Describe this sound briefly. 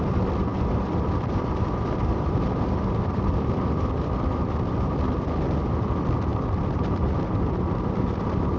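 Motorcycle engine running at a steady, unchanging note over a constant rushing noise, with no revving.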